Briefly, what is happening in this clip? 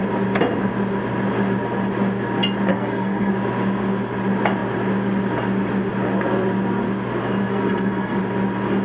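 Steady low mechanical hum with a faint thin tone above it, and scattered light clicks and taps as an aluminium block is slid and set against the tip of a dial indicator on a granite surface plate.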